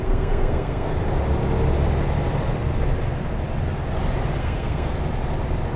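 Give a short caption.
Mercedes-Benz Antos 1824 lorry running, heard from inside the cab as a steady low rumble.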